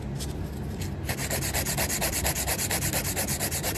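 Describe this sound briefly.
Sponge nail buffer rubbed quickly back and forth across a natural fingernail, a fast, even scratchy rubbing with a few short breaks, as the nail surface is roughened in preparation for gel.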